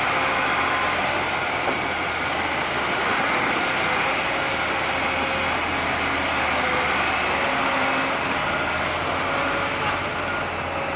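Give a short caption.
Liebherr R 946 crawler excavator's diesel engine and hydraulics running steadily under load, with a low hum and a wavering whine, while it digs and swings soil for a loaded tipper truck.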